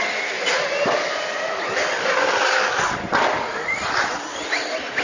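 Radio-controlled off-road car's motor whining as it drives over dirt, its pitch rising and falling with the throttle, with one sharp knock about three seconds in.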